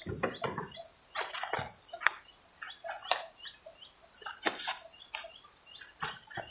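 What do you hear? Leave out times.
A steady high-pitched insect drone, with frequent short crackling snaps and rustles of dry corn leaves and husks as ears of sticky corn are broken off the stalks and dropped into a woven basket.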